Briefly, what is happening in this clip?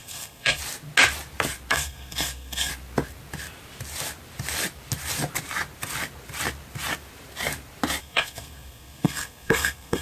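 Two plastic spatulas chopping and scraping a freezing Oreo ice cream mixture on a chilled metal rolled-ice-cream pan.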